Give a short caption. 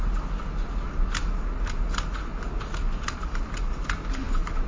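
Irregular clicks of a computer keyboard and mouse, over a steady low hum.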